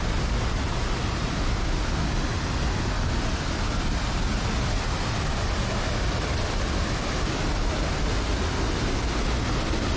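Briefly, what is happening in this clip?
Steady rushing roar of Athirappilly Falls, even and unbroken.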